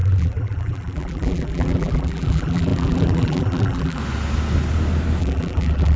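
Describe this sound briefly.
A small coupe driving slowly past, its engine and exhaust a steady low drone that shifts pitch briefly a couple of times, with wind buffeting the microphone.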